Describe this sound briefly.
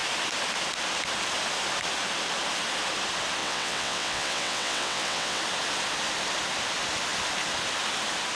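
Steady rush of a small waterfall cascading down a rocky gully, an even hiss of falling water that does not change.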